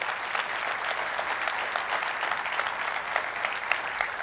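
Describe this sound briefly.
Audience applauding.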